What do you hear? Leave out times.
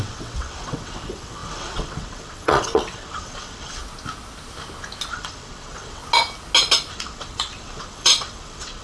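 Tableware at a meal.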